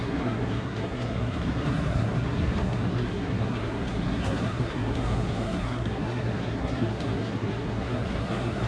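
Steady low hum with several constant tones, the background drone of a room machine.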